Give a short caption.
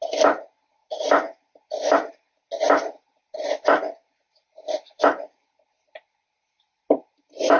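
Large kitchen knife slicing raw carrots into rounds on a wooden cutting board.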